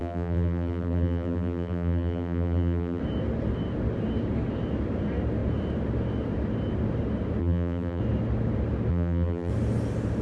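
Steady low hum inside a Bombardier B-series electric train running through the city tunnel section. Near the end comes a short hiss that ends in a sharp click.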